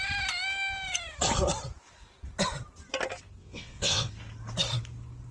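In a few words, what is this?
animal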